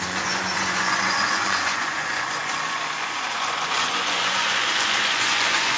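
OO gauge model two-car diesel multiple unit running along the track: a steady whirr of its motor with the wheels rolling on the rails.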